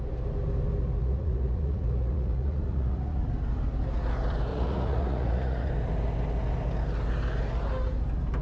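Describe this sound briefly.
A heavy farm vehicle's engine running steadily with a low, constant hum.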